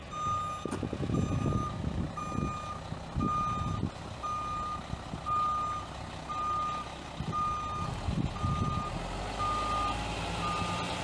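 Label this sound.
backup alarm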